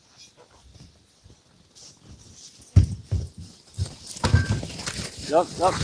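Low thuds and crunching in snow as the dog sled is readied, followed near the end by Siberian huskies yelping, the excited calls of sled dogs about to set off.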